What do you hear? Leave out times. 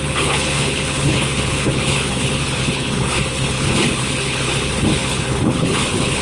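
Borewell drilling rig running with a steady engine drone and a constant hum.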